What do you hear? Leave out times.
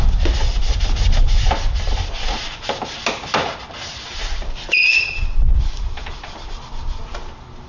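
Rag rubbing and scuffing over a car's exposed front bumper reinforcement, wiping off dirt, with scattered light clicks.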